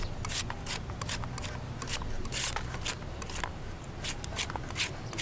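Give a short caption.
Metal hand peeler scraping the skin off a palm fruit in quick, uneven, repeated strokes, with the shavings coming away as it goes.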